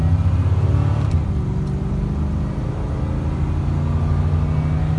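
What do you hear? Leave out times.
1990 Chevy C1500 pickup accelerating hard from a standstill through its stock 700R4 automatic transmission, heard from inside the cab.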